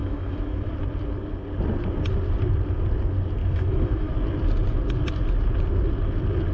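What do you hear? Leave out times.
Dahon Mu-D10 folding bike riding along an asphalt bike lane, heard from a GoPro on the bike: steady wind on the microphone and tyre rumble, with a few sharp clicks.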